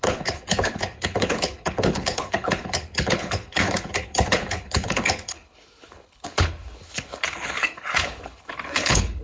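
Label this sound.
farm jack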